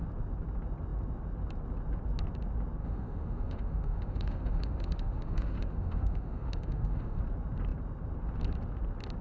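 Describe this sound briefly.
Steady road and engine noise heard inside a car cruising on an open highway, with scattered brief clicks and rattles throughout.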